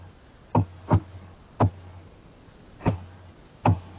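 About six short, sharp knocks or clicks at irregular intervals, with a faint low hum between them.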